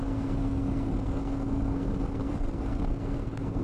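Royal Enfield Super Meteor 650's parallel-twin engine running at a steady pitch at high speed in fifth gear, held at about 140 km/h, under heavy wind rush. There is a brief click near the end.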